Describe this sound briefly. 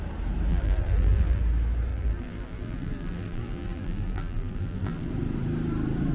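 Street traffic: passing cars with a steady low rumble.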